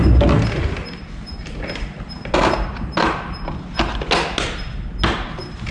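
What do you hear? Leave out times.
Knocks and clicks from handling a small cordless chainsaw.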